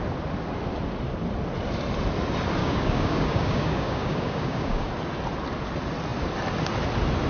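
Steady rush of surf breaking on a beach, with wind, and a few faint clicks in the second half.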